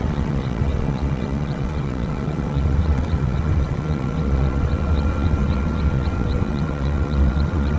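Outdoor ambience at a pond: a steady low rumble like wind on the microphone or distant traffic, with a thin high chirp repeating about three times a second.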